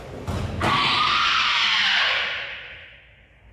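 A couple of bare-foot thuds on the foam mats, then a loud kiai shout about half a second in that is held for over a second before fading away.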